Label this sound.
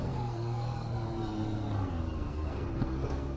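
UTV engine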